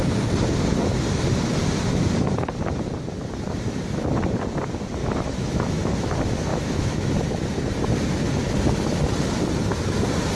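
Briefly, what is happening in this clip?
Rough surf breaking and washing up the beach, with gusting wind buffeting the microphone; the rush eases briefly a few times as waves pull back.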